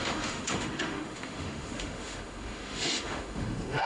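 Irregular footsteps and scuffs with a few light clicks, and a short hiss about three seconds in.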